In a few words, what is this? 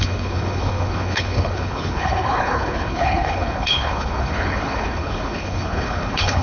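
knife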